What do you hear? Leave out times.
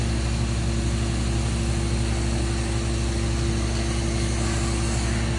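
Radio-controlled model compact loader: a steady low engine-like hum.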